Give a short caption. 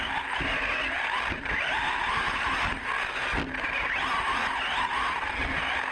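Onboard sound of a Hyper 10SC 4x4 short course RC truck racing: its Castle 3800KV brushless motor whines, rising and falling in pitch with the throttle, over constant rattling and frequent knocks from the bumpy track.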